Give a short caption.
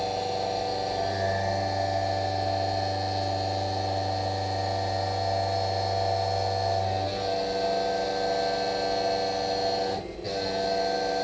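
Tormach 1100MX CNC mill end-milling steel with a Kennametal HARVI III end mill: a steady, loud cutting drone with several constant spindle tones.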